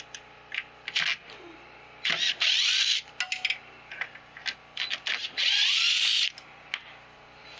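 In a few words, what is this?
power tool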